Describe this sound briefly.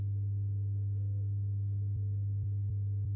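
Loud, steady low electric hum with a few overtones from the fish tank's submersible pump, heard with the microphone underwater.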